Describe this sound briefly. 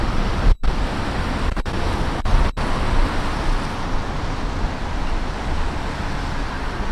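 Road traffic on a busy city street, with cars, a lorry and buses passing and wind buffeting the microphone in a heavy low rumble.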